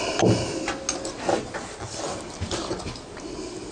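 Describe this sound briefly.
Table sounds of people eating cake and drinking tea: scattered light clicks and knocks of forks, plates and tea glasses.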